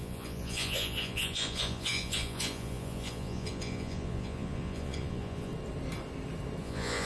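Bamboo skewers clicking and tapping against a plate as balls are speared on them: a quick run of about ten sharp taps between a half and two and a half seconds in, then only faint scattered ticks.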